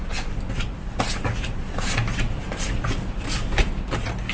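Tarot cards being shuffled and laid out by hand on a cloth-covered table: a faint, irregular run of short flicks and slides.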